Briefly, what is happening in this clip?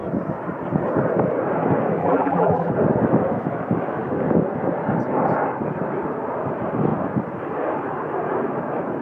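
Avro Vulcan bomber's four Rolls-Royce Olympus turbojets passing low.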